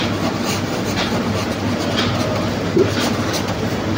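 Marker pen writing on paper, faint scratchy strokes as the words are written out, with one brief louder blip about three seconds in.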